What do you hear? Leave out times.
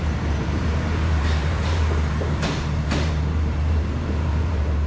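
Diesel-hauled passenger train rolling along a station platform: a steady low drone with irregular sharp clacks of the wheels over the rail joints.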